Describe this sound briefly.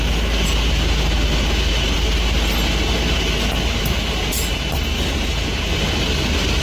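Steady, loud mechanical din of factory machinery running, with a deep rumble and a constant hiss. It is broken by a few short, light metallic clicks as steel pliers are handled on the anvil block.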